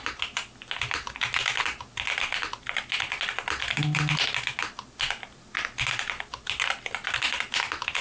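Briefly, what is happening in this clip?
Fast continuous typing on an Owlab Mr. Suit gasket-mount TKL mechanical keyboard fitted with Lavender switches.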